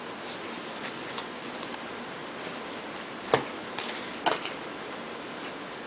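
A stack of baseball trading cards is being flipped through by hand, with soft flicks and clicks as the cards slide over one another. Two sharper clicks come about three and a half and four and a half seconds in.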